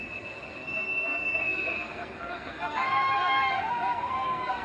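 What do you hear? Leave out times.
Men shouting and whistling to work cattle.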